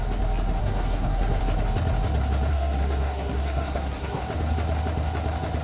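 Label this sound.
engine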